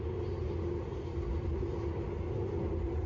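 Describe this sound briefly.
Heard from inside a LYNX Blue Line light rail car running at speed: a steady rumble of wheels on rail under a steady humming whine.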